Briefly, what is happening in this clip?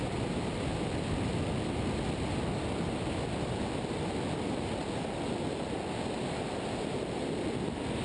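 Steady, loud wind rushing and buffeting over the microphone of a camera mounted on a hang glider's wing in flight.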